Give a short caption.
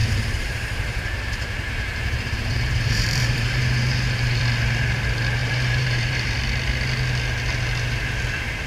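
Polaris Ranger 6x6 UTV engine running as it manoeuvres, its pitch rising and falling.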